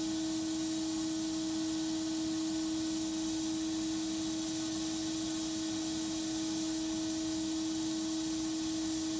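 Glass bead blast cabinet in use: the blast gun gives a steady hiss of compressed air and glass beads as it strips paint off a metal panel, over the steady hum of the cabinet's dust-collection vacuum.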